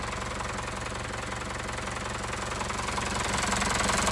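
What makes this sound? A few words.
diesel engine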